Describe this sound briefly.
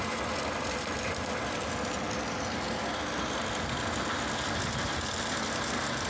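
Steady mechanical running noise with a few short thumps.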